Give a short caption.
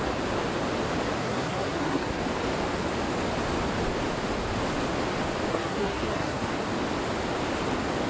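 Rushing white water of mountain river rapids below a waterfall: a loud, steady noise of water.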